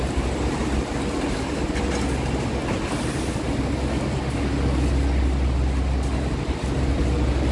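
Low, steady mechanical rumble of urban background noise, growing louder about halfway through and easing slightly near the end.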